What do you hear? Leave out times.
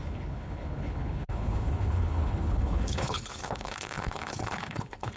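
A car tyre rolling slowly over and crushing objects on asphalt.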